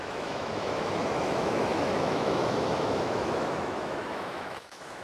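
Surf on a shingle beach: a wave breaking and washing over the pebbles, swelling for a couple of seconds and then easing off. The wash drops suddenly to a quieter level near the end.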